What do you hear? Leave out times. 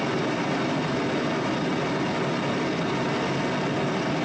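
Homemade propane venturi forge burner with a welding-tip jet, firing steadily with a continuous, even noise of rushing gas and flame.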